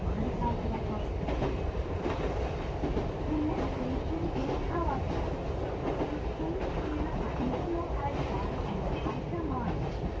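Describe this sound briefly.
Ichibata Electric Railway train running along the line, heard from inside the car: a steady, continuous rumble of wheels on the track.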